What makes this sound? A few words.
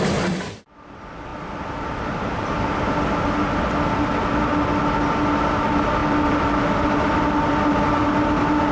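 diesel locomotive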